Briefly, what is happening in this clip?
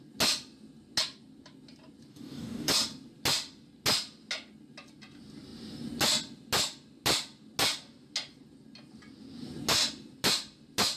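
Hammer blows on a split iron bar lying on an anvil, sharp ringing metal strikes coming in irregular runs of two to four with short pauses between.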